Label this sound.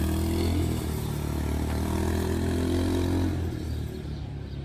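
ATV engine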